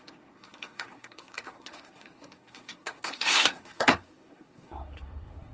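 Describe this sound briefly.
Several loud knocks and thuds, with a long stretch of rapid light clicking and tapping in between.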